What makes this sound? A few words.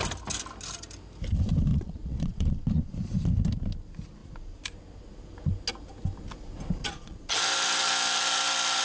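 power drill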